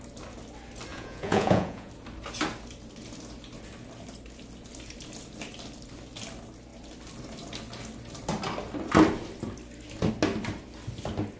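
Tap water running into a stainless steel sink while plastic fridge parts, an egg tray and a small container, are rinsed by hand. Several sudden knocks of hard plastic against the sink stand out, about one and a half seconds in and again in a cluster near the end, the loudest about eight and a half seconds in.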